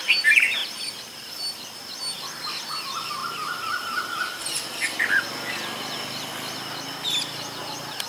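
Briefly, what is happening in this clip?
Red-vented bulbul calls.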